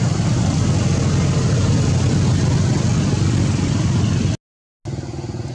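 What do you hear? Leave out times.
Steady low rumble of an engine running.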